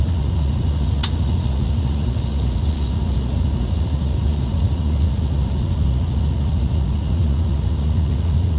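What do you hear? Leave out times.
Running noise of a JR Kyushu KiHa 72 series diesel railcar, heard inside the cabin: a steady low rumble of the engine and wheels on the track.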